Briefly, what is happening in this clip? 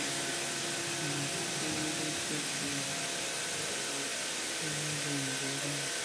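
A steady hiss of background noise.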